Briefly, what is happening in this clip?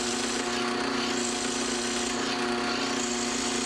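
Drill press motor running steadily while a half-inch Fisch brad point bit bores into a block of birch.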